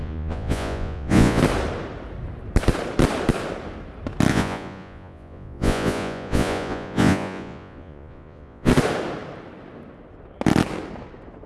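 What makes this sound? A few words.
fireworks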